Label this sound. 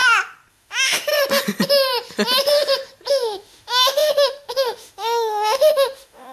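baby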